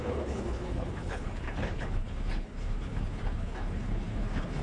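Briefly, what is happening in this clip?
Bus engine and cabin noise heard from inside the moving bus.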